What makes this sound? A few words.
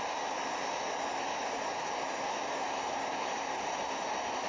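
hair dryer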